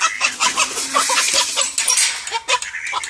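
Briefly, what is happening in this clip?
Poultry calling: chickens clucking and squawking with geese honking, among rapid short clatters from the wire cage being handled.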